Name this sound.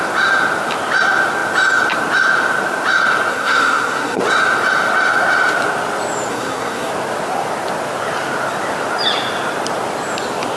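bird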